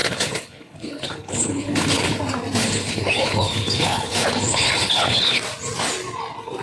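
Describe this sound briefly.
Raptors scuffling over food: feathers and wings rustling and scrabbling.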